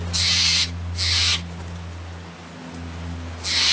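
Steller's jay giving three harsh, rasping calls, each about half a second long: two close together near the start and one near the end.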